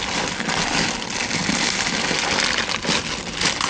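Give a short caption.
Clear plastic accessory bag crinkling and rustling as it is lifted out of a cardboard box and handled.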